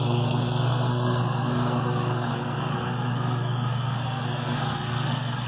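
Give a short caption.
Scag Tiger Cat II zero-turn mower's engine running steadily while it mows, growing slowly fainter as the mower drives away.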